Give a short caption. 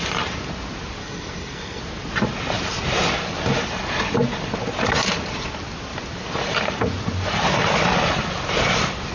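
Footsteps crunching and scuffing on a forest trail, about ten uneven steps.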